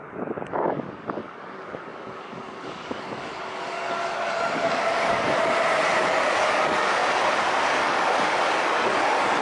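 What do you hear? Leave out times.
Freight train hauled by Vectron electric locomotives, its pocket wagons loaded with semi-trailers, approaching and rolling past.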